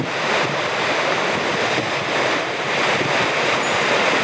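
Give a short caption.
Ocean surf: heavy waves breaking and churning whitewater, a steady rushing wash with wind buffeting the microphone.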